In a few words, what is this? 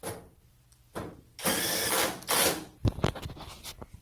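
cordless drill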